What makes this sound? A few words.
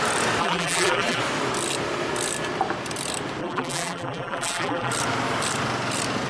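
screwdriver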